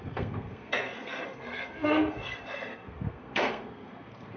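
Steel kitchenware being handled next to a griddle: a few sharp metal clicks and knocks with brief ringing, the loudest knock about three and a half seconds in.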